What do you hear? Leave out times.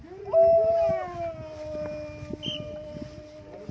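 Drawn-out, high held war cries from Papuan tribesmen.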